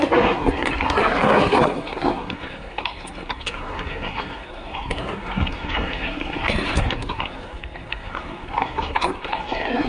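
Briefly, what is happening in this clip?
Trek Roscoe 7 hardtail mountain bike ridden down a trail: tyres rolling on dirt and the chain and frame rattling and clattering over bumps, in irregular louder bursts.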